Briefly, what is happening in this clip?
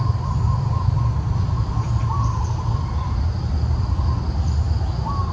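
Forest ambience.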